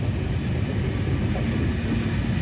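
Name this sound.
train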